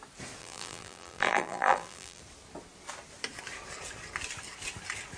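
A spoon clinks against a ceramic mixing bowl a few times about one and a half seconds in, then makes softer scraping and clicking sounds as it stirs spice into a thick yogurt marinade.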